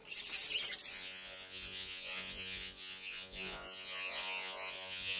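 A flock of budgerigars chattering together in a continuous, dense, high-pitched stream of chirps and warbles.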